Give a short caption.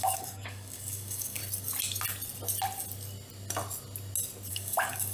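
Spoon stirring sour curd and water in a glass bowl, clinking irregularly against the glass with a wet, squelching slosh.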